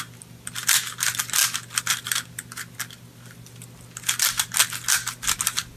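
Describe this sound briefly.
GAN 356 3x3 speedcube being turned quickly, its plastic layers clicking and clacking in several bursts of rapid turns with short pauses between. The cube has just been lubricated and is being broken in.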